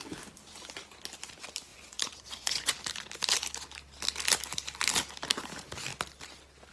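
A plastic card-pack wrapper is torn open and crinkled in the hands: a long run of irregular crackles and rustles.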